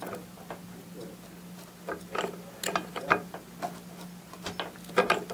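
Irregular clicks and ticks from a Dayton one-ton arbor press as its rack-and-pinion ram is worked down onto a bent scissor blade to press the bend out, over a steady faint low hum.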